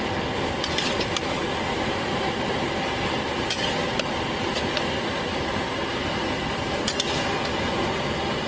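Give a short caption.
Raw chicken pieces sizzling in hot oil in a large steel karahi, stirred with a metal spatula that scrapes and clinks against the pan now and then.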